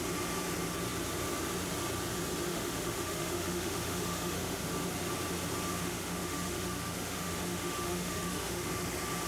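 Rubber-tyred automated people mover train running at speed through a concrete tunnel, heard from inside the car: a steady rumble of running gear with a constant low hum and a thin steady high whine.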